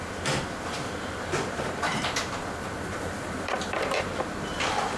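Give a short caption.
Hot air rework gun blowing steadily onto a BGA reballing stencil, reflowing the solder on the chip, with scattered clicks and knocks of tools on the bench.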